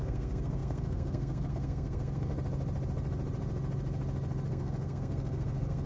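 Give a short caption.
Robinson R44 helicopter heard from inside the cabin, its piston engine and rotors making a steady, loud low drone as it lifts off and climbs.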